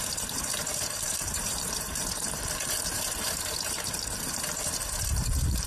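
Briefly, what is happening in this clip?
Melting snow and ice dripping and trickling.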